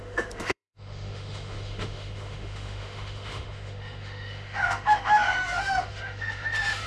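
A rooster crowing, one long call of about three seconds starting about four and a half seconds in, over a steady low hum.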